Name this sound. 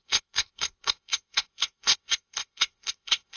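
clock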